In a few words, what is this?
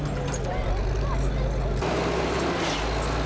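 skidder engine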